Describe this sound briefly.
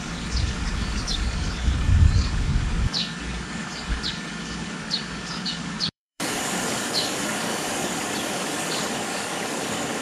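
Outdoor countryside ambience.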